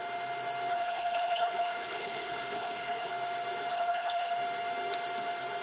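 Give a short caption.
DIY micro lathe, its spindle a CNC rotational axis, running with a steady whine while a 5 mm drill in the tailstock feeds into a spinning aluminium rod, dry with no coolant, to make a through hole. Faint cutting sounds come and go over the whine.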